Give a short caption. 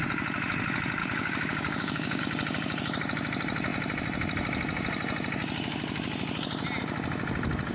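Two-wheel walking tractor's single-cylinder diesel engine running steadily as its steel cage wheels churn through a flooded, muddy rice paddy.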